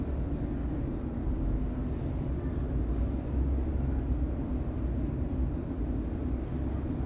Kallang, Singapur, Lavender rd. - drone log 15/02/2013 lavender food square
food night marked, ventilation and atmosphere
(zoom h2, binaural)
Singapore